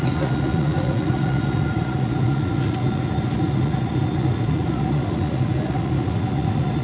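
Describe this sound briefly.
Airliner cabin noise on approach: a steady low roar of engines and airflow, with a faint steady whine running over it.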